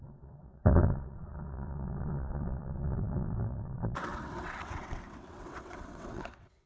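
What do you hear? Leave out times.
Skateboard wheels rolling on asphalt, broken by sharp clacks and slams of the board popping and landing on flip tricks.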